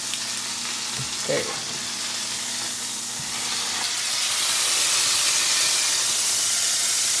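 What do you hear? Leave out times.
New York strip steak sizzling in oil in a nonstick frying pan, with scattered clicks and knocks of utensils.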